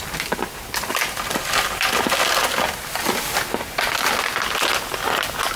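Irregular crinkling and crackling of a foil snack bag of honey-roasted nut mix being handled, mixed with the crunch of the nuts being chewed.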